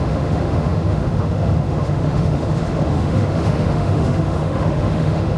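Farm tractor engine running at a steady low pitch as the tractor drives along a road.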